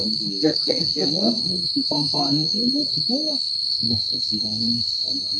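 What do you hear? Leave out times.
Steady, high-pitched chorus of crickets at night, the loudest sound throughout. Beneath it, people's voices are talking.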